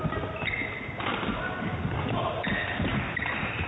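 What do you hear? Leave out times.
Badminton rally: a run of sharp racket hits on the shuttlecock and footfalls on the court mat, with short high shoe squeaks.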